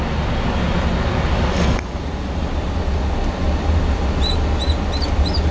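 Brass cleaning rod with patches being pushed through the barrel of a Beeman R9 air rifle, with a short scrape about two seconds in, over a steady low rumble. Near the end, short high chirps repeat two or three times a second.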